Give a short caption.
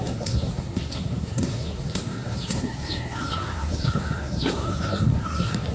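Birds chirping with many short, falling notes, a few at a time, through the whole stretch.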